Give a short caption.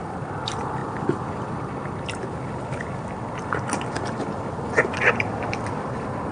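European badger chewing and biting chips: faint, irregular clicks of chomping.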